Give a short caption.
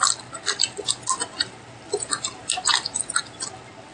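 Hands squeezing and kneading freshly mixed borax-and-white-glue slime in a plastic tub. The sound is irregular, quick wet squelches and sticky clicks as the slime is worked.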